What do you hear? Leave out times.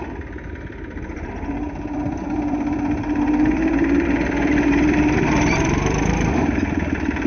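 New Holland 3600 tractor's diesel engine running as the tractor pushes a heap of paddy straw.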